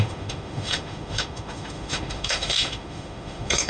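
Scattered short rustles and clicks of small packaged items being handled while rummaging in a bag, loudest a little over halfway through.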